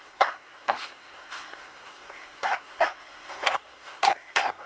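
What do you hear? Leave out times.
Spatula scraping and spreading white glue paste onto pine mast staves, in about a dozen short, irregular strokes.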